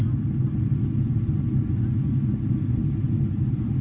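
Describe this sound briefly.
Cabin noise of a Boeing 777-300ER on approach with its flaps extended: a steady low rumble of its GE90 engines and rushing air.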